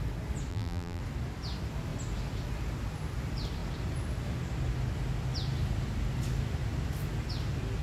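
A small bird chirping: short, high, falling chirps every second or two, over a steady low rumble.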